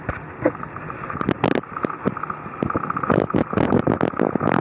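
Scratchy rustling and scraping of towel and quilted bedding in a kitten's box, in irregular bursts that come thicker and louder from about halfway through.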